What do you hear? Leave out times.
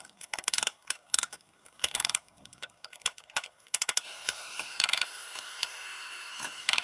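Pneumatic nail gun firing nails into a wooden fascia board.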